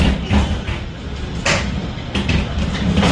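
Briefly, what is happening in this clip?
Kitchen clatter.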